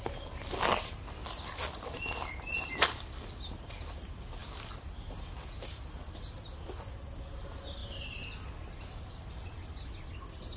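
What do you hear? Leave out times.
Birds calling in the countryside: many high, thin chirps that slide downward, repeating throughout.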